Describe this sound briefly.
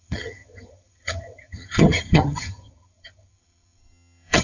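Sand sliding off a metal shovel into a car tyre with a brief rustle.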